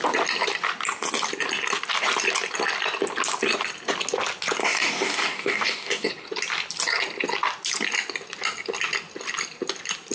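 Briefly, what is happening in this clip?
Close-miked eating sounds: a person chewing and crunching spicy kimchi with mouthfuls of jajangmyeon noodles, in a dense run of wet smacks and crunches.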